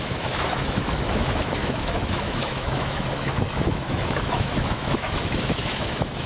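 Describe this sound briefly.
Wind blowing hard on the microphone, with water rushing along the hulls of a small beach catamaran sailing upwind. The noise is loud and steady throughout.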